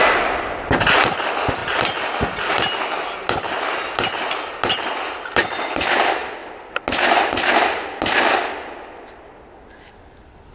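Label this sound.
gunshot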